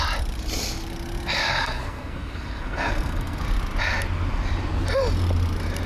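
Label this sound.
breathing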